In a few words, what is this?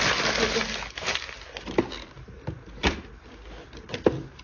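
paper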